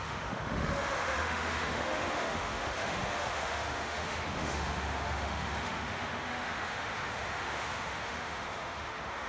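Steady rush of highway traffic passing at speed: tyre noise and engines of cars and a truck. The low rumble swells in the first half and eases toward the end.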